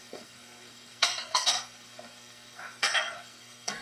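Spoon stirring freshly added chopped carrots, celery and onion in a cast-iron pot, scraping across the bottom in a few quick strokes about a second in and again near three seconds, over the vegetables frying quietly.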